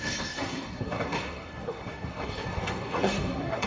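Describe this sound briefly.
Passenger coaches of a departing express train rolling at low speed through station pointwork: wheels rumbling and clattering over rail joints and crossings.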